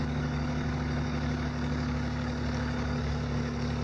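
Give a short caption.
Ford 555A backhoe's three-cylinder diesel engine running steadily near idle while the backhoe arm is worked, the engine note shifting slightly a few times.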